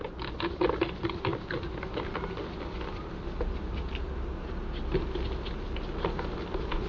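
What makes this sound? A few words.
beehive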